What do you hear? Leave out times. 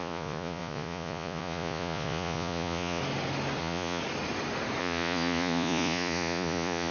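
Boom crane engine running steadily under a constant rushing noise.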